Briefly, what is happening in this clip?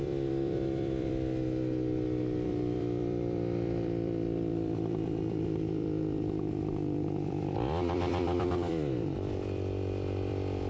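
2022 Honda CB300R's single-cylinder engine through a Two Bros Hurricane slip-on exhaust.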